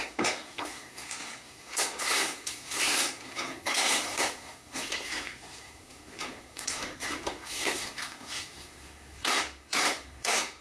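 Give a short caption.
Hammer blows on the steel case of a desktop computer, with metallic clanks and clatter as its panels and parts are bashed and pried apart. Sharp, irregular knocks throughout.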